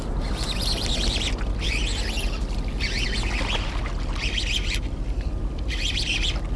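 Baitcasting reel cranked in short spurts while a hooked fish is fought, giving repeated brief high rasping whirs about once a second. Under it runs a steady low rumble of wind on the microphone and water against the rocks.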